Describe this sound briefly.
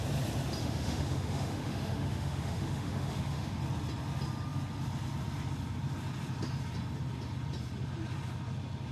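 Covered hopper cars of a grain train rolling past, their wheels clicking over rail joints, over a steady low rumble from the lead diesel locomotives pulling away under power.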